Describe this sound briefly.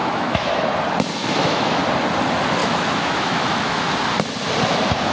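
Aerial fireworks shells bursting overhead.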